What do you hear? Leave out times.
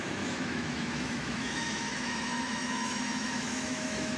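81-717/714 'Nomernoy' metro train running into a station and braking to a stop, with rumbling wheel and running noise and a whine that falls steadily in pitch as it slows.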